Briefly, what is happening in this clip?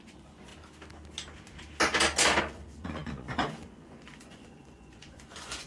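Kitchen clatter.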